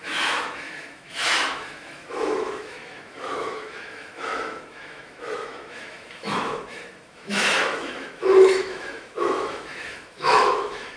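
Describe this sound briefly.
A person breathing hard under physical strain while climbing around a partner's body.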